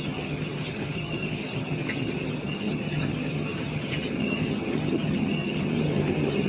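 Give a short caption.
An engine running steadily.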